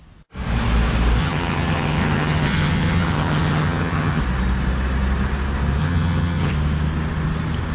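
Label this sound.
road traffic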